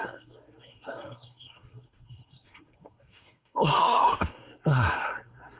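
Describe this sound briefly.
A man breathing hard during push-ups.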